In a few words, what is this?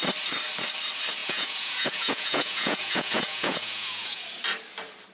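angle grinder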